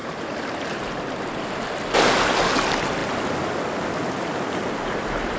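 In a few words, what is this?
ocean waves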